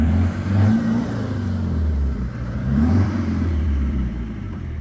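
Land Rover Discovery 300Tdi's 2.5-litre four-cylinder turbo-diesel revving hard in repeated bursts, the revs rising and falling several times and easing off near the end, as the stuck vehicle tries to drive out of a flooded muddy rut.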